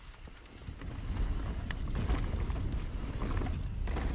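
Mountain bike riding down a rough dirt trail: wind buffeting the microphone as a low rumble, with many quick rattling clicks from the bike over the ground. It grows louder over the first second or so as speed picks up.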